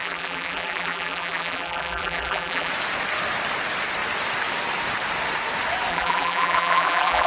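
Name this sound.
applause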